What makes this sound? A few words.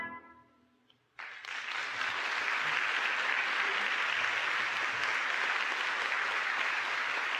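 applause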